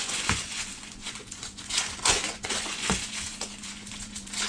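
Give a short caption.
Trading-card pack wrappers being torn open and crinkled by hand, a dense, irregular stream of crackles and rips throughout. A faint steady low hum lies underneath.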